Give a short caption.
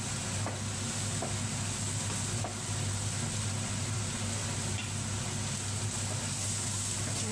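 Vegetables sizzling in two non-stick frying pans while wooden spatulas stir them.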